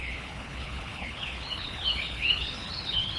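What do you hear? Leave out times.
Outdoor garden ambience.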